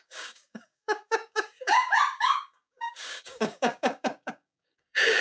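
People laughing hard in runs of short, breathy pulses, with a voiced stretch of laughter about one and a half seconds in and a loud breath near the end.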